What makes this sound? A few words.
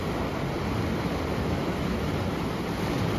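sea waves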